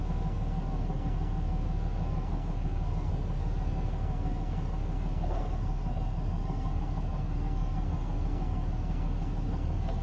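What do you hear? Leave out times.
Peterbilt 337 tow truck's Cummins diesel engine running steadily, heard from inside the cab as the truck moves slowly with a bus in tow.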